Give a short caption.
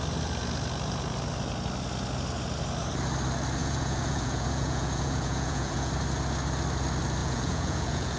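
Tractor diesel engine running steadily under load, driving a belt-powered wheat thresher whose drum runs along with it. The mix shifts abruptly a few times.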